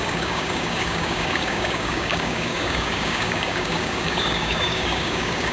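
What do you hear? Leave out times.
Shallow, rocky forest stream running over stones in a steady, even babble. A few brief, high, falling calls are scattered through it.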